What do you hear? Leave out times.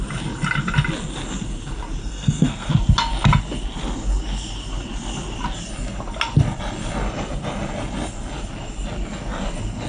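Scattered metallic clicks and knocks of hand tools working on a Piaggio Si moped engine's crankcase as its halves are split apart.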